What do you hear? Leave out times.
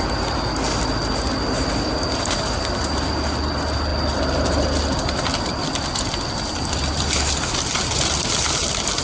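Dry grass and gravel rustling and crunching as they are handled, in irregular short bursts.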